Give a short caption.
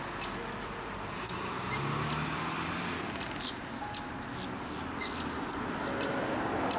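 Small birds chirping in short, high notes scattered throughout, over a steady rushing background noise that swells and fades.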